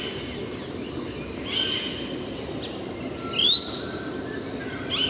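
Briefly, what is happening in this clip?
Forest bird chorus.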